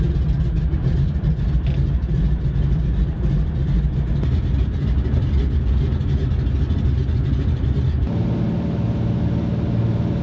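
A seaplane's piston engine and propeller running, heard from inside the cabin. About eight seconds in, the rough rumble gives way to a steadier, more even drone.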